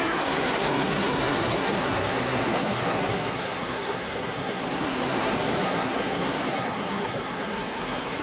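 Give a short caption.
Sea surf washing in over a pebble and boulder shore.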